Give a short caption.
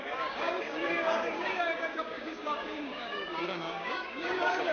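Many people talking at once: overlapping chatter of assembly members, with no single voice standing out.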